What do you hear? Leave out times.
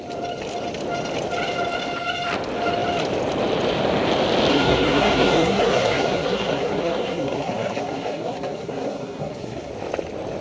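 Devinci Wilson downhill mountain bike descending a rocky gravel trail, heard from a helmet camera: wind rushing over the microphone and the tyres rumbling and crunching over loose stones, swelling and easing with speed.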